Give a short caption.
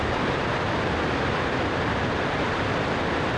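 Steady outdoor ambience.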